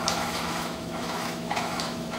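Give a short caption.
Battery-powered motorised cat toy running: its small motor hums steadily under the fabric cover as the hidden wand moves.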